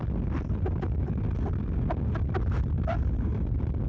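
Wind rushing over the microphone on a moving motorcycle, over the steady low rumble of the engine and tyres, with a few short faint sounds above it.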